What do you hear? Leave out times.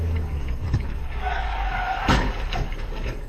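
Car engine and road noise heard from inside the cabin.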